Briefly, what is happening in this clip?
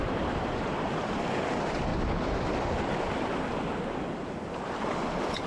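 Steady rush of ocean surf washing over a rocky shoreline.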